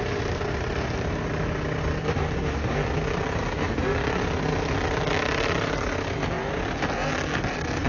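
Pickup truck engines held at high revs as the trucks spin their rear wheels through doughnuts on dirt, steady throughout, with a brief swell of hiss about five seconds in.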